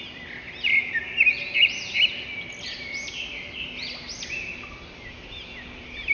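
Birds chirping and calling over one another, a busy run of short rising-and-falling notes, loudest about a half to two and a half seconds in and again near the end.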